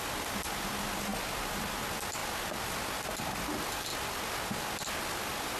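Metal knitting needles clicking lightly as stitches are worked: about a dozen faint, irregularly spaced clicks.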